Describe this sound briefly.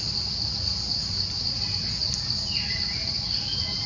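Steady high-pitched insect chorus droning without a break, over a steady low rumble, with faint scattered chirps now and then.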